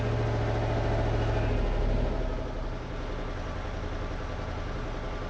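Dennis RS130 fire engine's diesel engine running, heard from inside the cab while the truck rolls slowly along. The engine note drops to a quieter, steady level about two seconds in.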